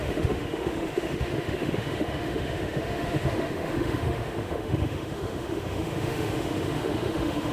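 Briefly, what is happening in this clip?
Steady engine and road rumble of a moving vehicle, heard from on board.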